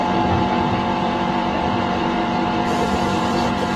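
A faint, steady hum with several held tones, unchanging throughout.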